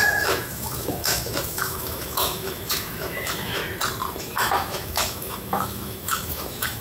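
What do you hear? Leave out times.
Close-miked eating sounds: chewing rice and fish, with soft scattered mouth clicks and fingers working rice on a steel plate.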